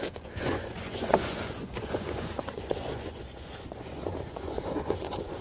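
Handling noise from a plastic-framed baby mirror and its Velcro strap being fastened and adjusted on a car's rear headrest: rustling and scraping with a few light clicks.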